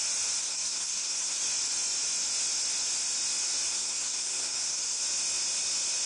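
Hydraulic power pack driving a Plarad hydraulic torque wrench, running steadily with an even, high hiss that does not change while the wrench is under pressure on a large nut.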